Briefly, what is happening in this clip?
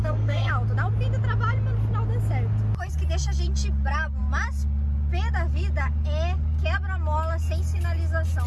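Volkswagen Kombi engine running at cruise, heard from inside the cab as a loud, steady low drone.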